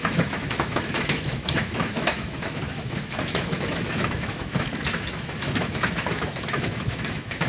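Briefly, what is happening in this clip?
Hail pelting office windows, heard from inside: a steady, dense clatter of countless small hits on the glass, mixed with the hiss of heavy storm rain.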